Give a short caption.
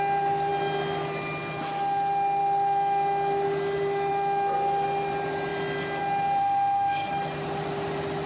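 OMNI 1325 CNC router's high-speed spindle running with a steady high whine while routing a wooden panel.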